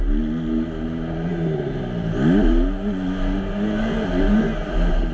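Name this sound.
motocross bike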